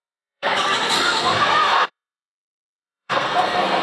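Gym sound from a volleyball match: voices and the ball being played, in two edited snippets. Dead silence for about half a second, a burst of about a second and a half that cuts off sharply, a second of silence, then the sound comes back near the end.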